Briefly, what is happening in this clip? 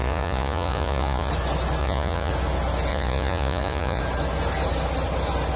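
Truck engine idling steadily, a constant low rumble, with indistinct voices over it.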